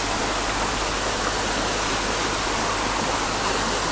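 Steady hiss-like background noise with a faint low electrical hum, unchanging throughout; no speech.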